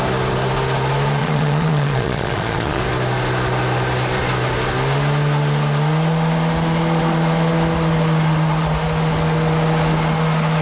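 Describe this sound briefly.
The motor of an aluminium river boat running under way.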